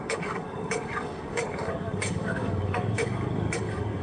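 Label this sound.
spatula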